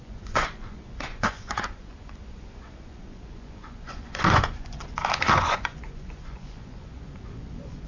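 Small plastic packets of motorcycle bolts being handled and crinkled: a few short rustles in the first two seconds, then louder crinkling about four and a half and five and a half seconds in.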